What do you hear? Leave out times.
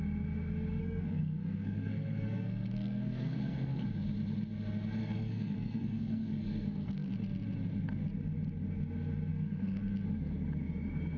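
Motorcycle engine heard from the rider's own bike, its pitch rising and falling with the throttle and stepping with gear changes while riding a twisting road, over a steady rush of wind noise.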